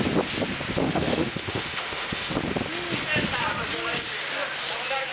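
Fire hose jet spraying water onto smouldering debris: a steady, loud hiss, with voices talking over it in the second half.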